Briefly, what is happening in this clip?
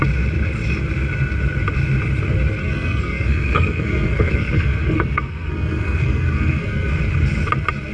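Outboard motor of a small aluminium boat running steadily at cruising speed, with water rushing past the hull.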